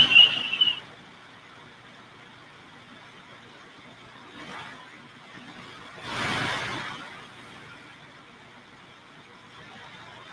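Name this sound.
shushing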